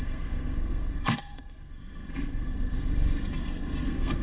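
A single shot from an Air Venturi Avenger .25 PCP air rifle about a second in: one sharp, short crack with a brief ring after it. A couple of faint ticks follow.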